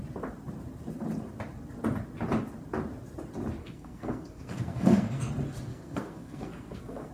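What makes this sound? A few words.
knocks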